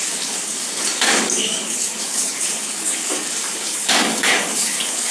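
Steady hiss of rain falling, with three sharp clicks, one about half a second in and two close together near the end.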